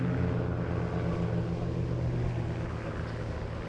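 Piston engines of three propeller aerobatic biplanes (a Pitts S1 Special, an Ultimate 10-300 and a Christen Eagle II) flying in close formation, a steady drone that thins and grows a little quieter near the end.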